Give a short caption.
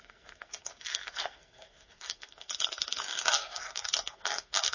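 Liquid lipstick packaging being opened and handled.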